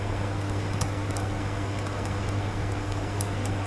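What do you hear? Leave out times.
Typing on a computer keyboard: a scattered run of light keystroke clicks, over a steady low electrical hum.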